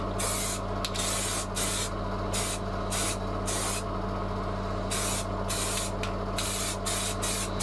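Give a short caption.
Aerosol spray paint can hissing in many short, irregular bursts as black paint goes onto a plywood dust hood, over a steady low electrical hum.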